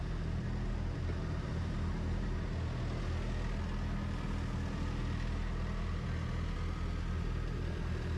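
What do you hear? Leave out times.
Truck's diesel engine running steadily as the truck pulls away at low speed. A few short high beeps sound a couple of times.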